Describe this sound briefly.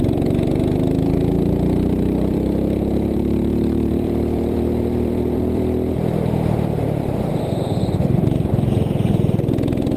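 Rental go-kart engine heard up close from onboard, running hard around a track: its pitch climbs several times as the kart accelerates down the straights and falls back when the driver lifts off for the corners.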